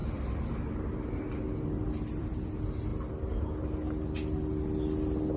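Steady low rumble with a steady hum of a running motor.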